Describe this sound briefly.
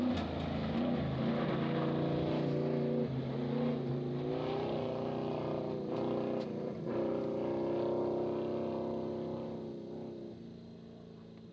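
Off-road Chevrolet Blazer's engine running hard across a desert dirt track, its pitch rising and dropping with throttle and gear changes.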